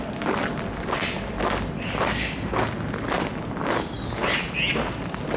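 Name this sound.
footsteps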